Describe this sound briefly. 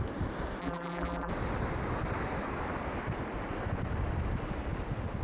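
Ocean surf.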